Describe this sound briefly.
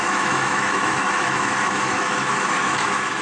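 Stand mixer's motor running steadily, its wire whisk beating very cold whole liquid cream and icing sugar in a stainless steel bowl to whip it into chantilly.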